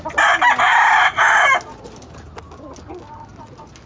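A gamefowl rooster giving one loud, harsh call lasting about a second and a half, starting about half a second in, as it is grabbed in its pen.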